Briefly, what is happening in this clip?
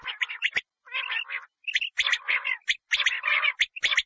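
Common quail calling over and over in quick runs of sharp, high notes.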